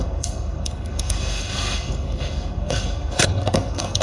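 Removed chrome car badges clicking against one another in the hand: a few sharp clicks, the loudest a little after three seconds in, with a soft rustling hiss shortly before them.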